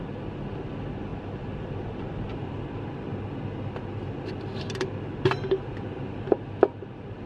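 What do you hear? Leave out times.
Steady hum throughout.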